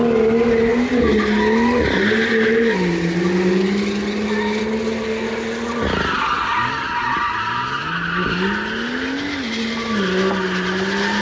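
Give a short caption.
BMW M2's turbocharged straight-six working hard while the car drifts in circles.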